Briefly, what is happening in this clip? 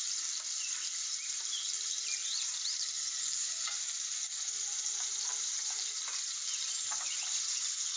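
Marinated fish pieces shallow-frying in hot oil in a pan: a steady sizzle with scattered small crackles.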